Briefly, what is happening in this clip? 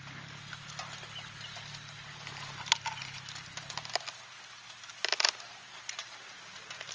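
Close-up eating sounds: smoked rabbit being chewed and torn off the bone, with many sharp irregular clicks and smacks. Faint bird calls sound in the background.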